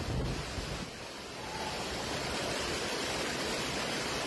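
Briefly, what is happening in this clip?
Torrential rain driven by strong wind: a loud, steady rush of downpour.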